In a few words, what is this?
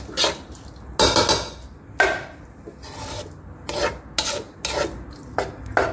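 spatula in wok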